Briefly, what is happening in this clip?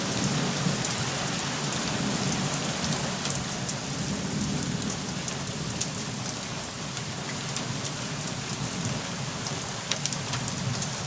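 Heavy rain pouring down and pattering on a corrugated porch roof, full of sharp drop ticks.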